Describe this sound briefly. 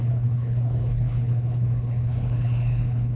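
Pencil scratching on paper in short strokes while drawing.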